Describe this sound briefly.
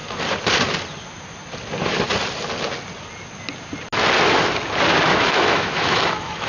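Chickens clucking in short repeated calls.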